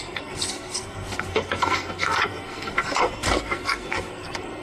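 Soft handling noise from a small plastic box being picked up and turned in the hands: a few scattered clicks and rubs, with one slightly firmer knock about three seconds in.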